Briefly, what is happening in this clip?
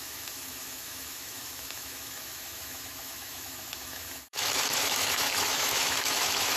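Diced onion sizzling in oil in a frying pan, steady with a few small pops.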